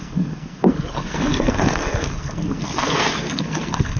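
Kayak being paddled: the paddle blade working through the water with an uneven wash of splashing, and one sharp knock about a second in.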